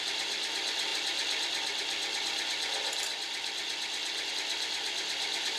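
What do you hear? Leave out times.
Machine spindle running a quarter-inch reamer through a hole in a metal part.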